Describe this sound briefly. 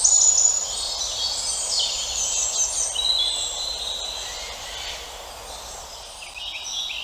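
A chorus of songbirds, many short overlapping chirps and trills at once, over a steady low background hum.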